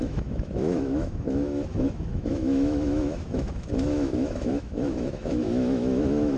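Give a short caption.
Enduro dirt bike engine ridden hard over a rough forest trail.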